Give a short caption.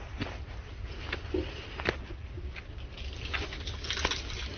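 Footsteps on dry, gravelly dirt.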